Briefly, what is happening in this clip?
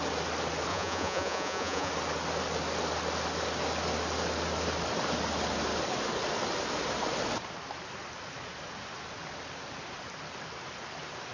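Steady rushing noise of rain and running storm water.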